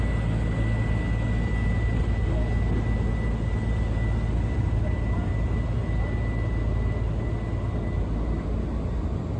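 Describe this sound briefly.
A train running on the rails.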